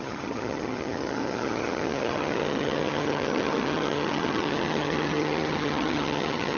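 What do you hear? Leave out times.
12693 Pearl City Express, a passenger train, rolling into the station platform.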